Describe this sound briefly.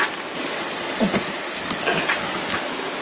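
Clatter and knocks of heavy fishing gear and a cooler box being hauled over rocky ground, with footsteps and a few short grunts of effort, over a steady hiss.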